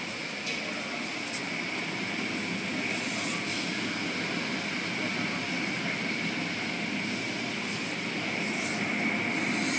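Automatic tunnel car wash heard from inside the car: a steady rumble of cloth brushes and water spray working over the car, with a steady high whine running through it.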